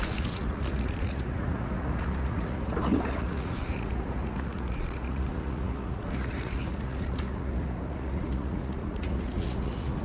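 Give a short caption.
Steady wind rumble on the body-worn microphone, with several brief splashes from a hooked coho salmon thrashing at the surface.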